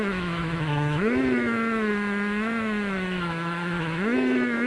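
Two-stroke chainsaw running under load as it rips along a log in a homemade chainsaw mill. The engine's buzz drops in pitch as the chain bites into the wood and rises again, about a second in and near the end.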